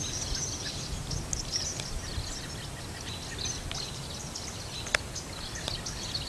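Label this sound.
bird flock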